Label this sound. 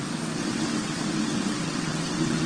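engine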